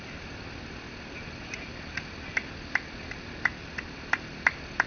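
Hand clapping: sharp single claps begin about one and a half seconds in, slowly at first, then coming faster near the end, over a faint steady outdoor background.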